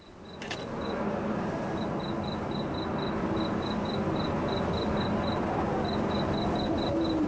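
A cricket chirping in short, high, evenly spaced pips, about four a second with one short pause, over a steady low background of the night forest.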